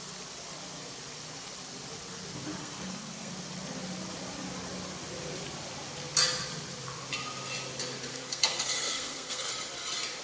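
Masala-coated peanuts deep-frying in hot oil in a kadai, sizzling steadily. About six and a half seconds in there is a sharp knock, then a run of clicks and crackles.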